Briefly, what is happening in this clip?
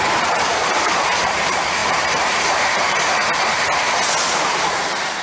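A white long-distance passenger train running through a station at speed without stopping.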